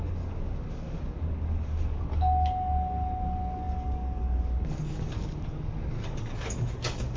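A doorbell sounding one steady, unwavering tone for about two and a half seconds. After it stops, a plastic delivery bag rustles and crinkles with light rattles as it is hung on the door handle.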